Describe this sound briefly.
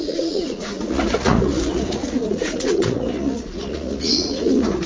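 Several domestic pigeons cooing at once, their low wavering coos overlapping continuously, with a few sharp clicks among them.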